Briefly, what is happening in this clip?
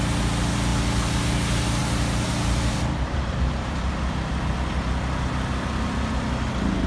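A pressure washer spraying water onto a semi truck's cab as a steady hiss, over an engine running steadily.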